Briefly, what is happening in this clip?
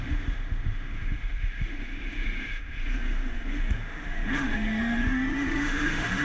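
KTM 150 SX two-stroke motocross engine heard onboard under race riding, revving out again and again in rising sweeps as it pulls through the gears, with short drops in pitch between them.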